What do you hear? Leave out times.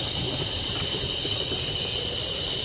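Night insects droning steadily in a high, even chorus, with an even low rumble underneath.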